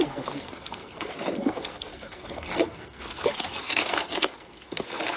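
A dog drinking from a small spring pool, lapping and splashing the water in short, irregular slurps.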